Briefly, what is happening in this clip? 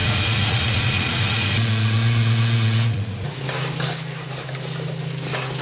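Automatic circuit-breaker assembly machine running.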